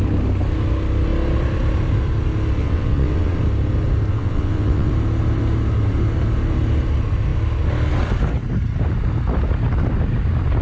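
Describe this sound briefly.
Adventure motorcycle's engine running steadily as the bike rides a gravel dirt road, its pitch drifting slightly with the throttle, over a heavy low rush of wind and road noise.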